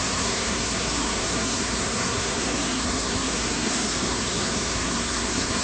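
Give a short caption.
Steady rushing hiss of compressed air through a gravity-feed spray gun as paint is sprayed, over the constant drone of an inflatable paint booth's blower fan.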